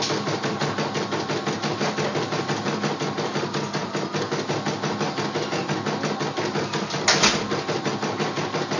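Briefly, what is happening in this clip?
CNY E900 computerised embroidery machine stitching a design, its needle running in a fast, even rhythm of strokes as the hoop moves the fabric.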